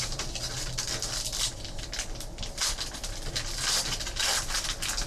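Foil wrapper of a Panini Prizm baseball card pack being handled and torn open: a run of crinkles and rips. There is a sharp snap just under three seconds in, and the loudest tearing comes around four seconds in.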